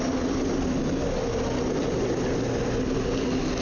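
Steady wind and road noise from a bicycle being ridden, with a steady low hum underneath.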